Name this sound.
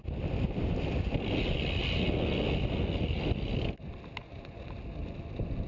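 wind noise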